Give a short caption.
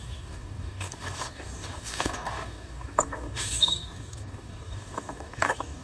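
Small metal fender-mounting hardware being handled.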